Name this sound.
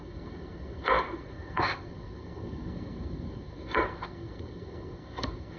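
knife chopping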